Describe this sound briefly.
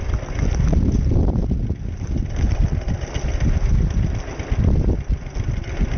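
The 5.5 hp JAP 5 engine of a Trusty two-wheeled tractor running, its loudness rising and falling unevenly.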